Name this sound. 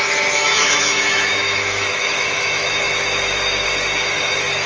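electric planer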